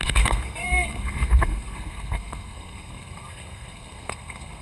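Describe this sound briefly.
Outdoor ambience of a crowd of cyclists standing with their bikes: distant chatter.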